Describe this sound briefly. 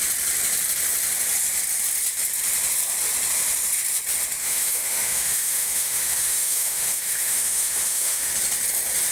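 Wet gravel and water gushing out of a pipe chute onto a heap of pebbles in a dump truck bed: a loud, steady rushing hiss, with a machine engine humming underneath. Now and then shovels clatter in the stones.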